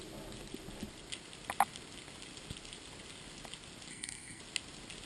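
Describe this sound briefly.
Underwater ambience heard through a camera housing.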